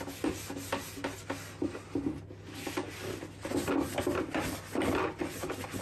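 Paper kitchen towel rubbed over the ridged grill plates of a George Foreman grill in many short, irregular wiping strokes.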